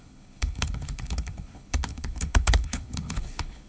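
Typing on a computer keyboard: a rapid, uneven run of keystrokes in short bursts, with a brief pause just after the start.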